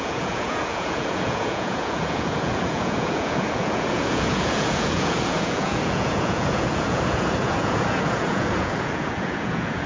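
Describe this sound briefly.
Steady rush of ocean surf with wind.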